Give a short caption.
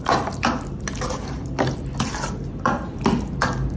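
Metal spoon knocking and scraping against a steel mixing bowl while stirring a thick yogurt mixture.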